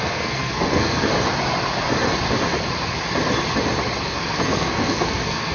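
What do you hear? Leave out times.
Chinese high-speed train running, its wheels beating out a regular rhythm.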